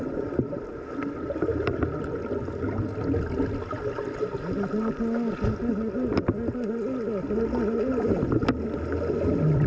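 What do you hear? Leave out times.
Muffled underwater noise of swimmers kicking with fins and splashing at the surface of a pool, heard from below the water, with scattered sharp clicks.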